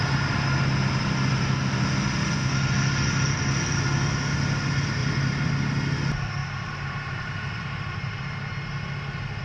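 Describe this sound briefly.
KVK-800 forage harvester running steadily under load: a constant engine hum with the rushing of chopped grass being blown out through the spout.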